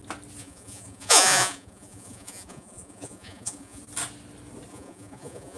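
A person's short, loud breathy sound about one and a half seconds in, falling in pitch, with a few faint clicks over a steady low hum.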